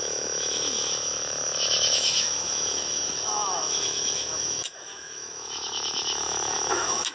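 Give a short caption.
Night chorus of insects and frogs: a steady high-pitched insect drone.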